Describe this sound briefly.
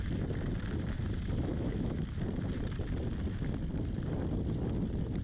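Santa Cruz Bronson mountain bike descending a rocky singletrack at speed: steady wind rush on the helmet-mounted microphone, tyres crunching over gravel and rocks, and constant knocks and rattles from the bike over bumps.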